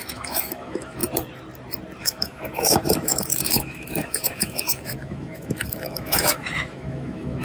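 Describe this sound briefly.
Metal tweezers tapping, clicking and scraping against a phone's logic board, screws and metal frame: irregular small sharp ticks.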